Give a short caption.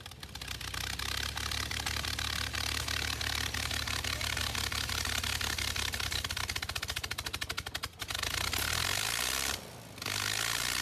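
Jaguar 5.3 V12 engine turning a 90-inch propeller on a test stand, running steadily.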